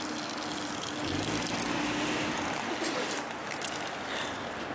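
Car driving with steady road noise, while a Samsung Galaxy S III towed on a dental-floss tether from the door handle scrapes and clatters over the asphalt. The loudest ticks and scrapes come in a cluster about three seconds in.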